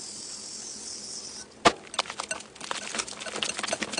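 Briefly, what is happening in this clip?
Slime squeezed and kneaded by hand, crackling and clicking densely as trapped air pops.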